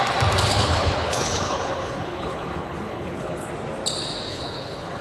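Basketball bouncing on a gym court during a game, with a few faint high-pitched squeaks.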